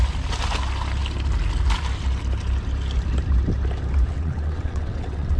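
Water pouring and trickling out of a small fishing cooler tipped over onto the ground, over a steady low rumble of wind on the microphone.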